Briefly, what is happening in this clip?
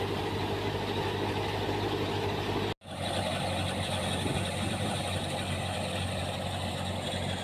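Tractor-powered wheat thresher running steadily under load, its machinery drone mixed with the tractor engine.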